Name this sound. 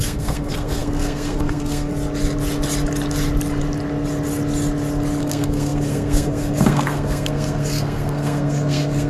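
boat engine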